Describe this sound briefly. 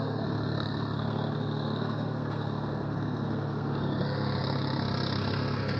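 Massey Ferguson tractor's diesel engine running steadily while the tractor is driven across a field, heard from the driver's seat.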